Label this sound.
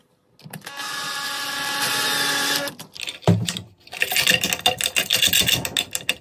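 chain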